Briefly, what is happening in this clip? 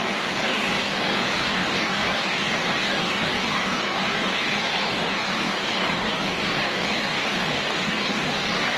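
Steady rain falling, an even, unbroken hiss that holds the same level throughout.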